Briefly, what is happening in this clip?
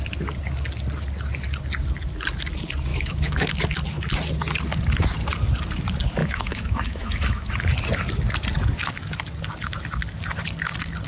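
Miniature schnauzers chewing and crunching live black soldier fly prepupae, a scatter of short sharp crunches and clicks.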